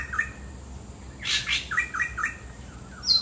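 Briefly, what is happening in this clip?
A drongo calling over and over.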